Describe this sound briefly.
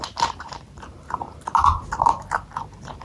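Siberian husky puppy eating dry kibble from a plastic bowl.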